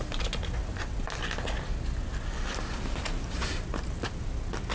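Hands kneading and stretching freshly made glue-and-borax glitter slime on a paper plate, giving a faint scatter of short clicks and crackles.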